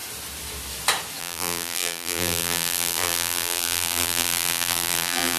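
Curry leaves and chopped vegetables sizzling in hot oil in a steel kadai, a tempering being stirred with a steel spoon. A few sharp clinks of the spoon on the pan come first, then a steady sizzle from about two seconds in.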